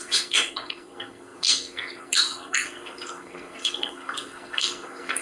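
Close-miked wet eating sounds: chewing and lip smacks, with fingers picking chicken out of stew and pinching sadza. They come as a dozen or so short, sharp, wet clicks and smacks scattered through, over a faint steady hum.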